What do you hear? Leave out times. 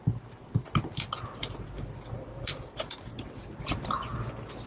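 Paper banknotes (twenty-dollar bills) being handled and slid into a plastic cash envelope in a ring binder: scattered, irregular crisp rustles and crinkles of paper and plastic.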